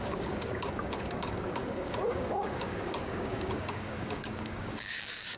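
Fishing reel ticking irregularly as a big sturgeon pulls against the bent rod, over a steady wash of water and air noise. A short, loud burst of hiss comes near the end.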